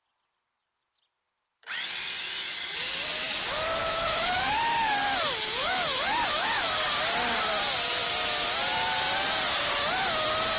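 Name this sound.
drone motors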